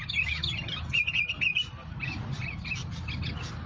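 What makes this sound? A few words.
songbird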